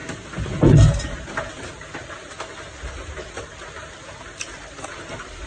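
Close-up eating sounds: small clicks of chewing with a mouthful of food. About half a second in there is one loud knock or crunch. Behind them, light rain patters steadily on the roof.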